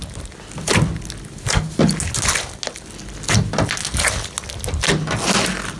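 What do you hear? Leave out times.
Glossy slime being pressed, stretched and squeezed by hand, giving irregular sharp wet pops and clicks as trapped air pockets burst.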